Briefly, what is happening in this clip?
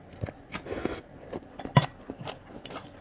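Close-miked eating of spicy glass noodles: wet chewing with rapid mouth clicks and lip smacks throughout. A few short slurps stand out.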